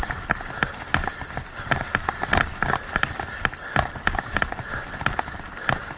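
Rhythmic knocks and rattles, about three a second, from travel over a rough dirt track, picked up by a camera riding along.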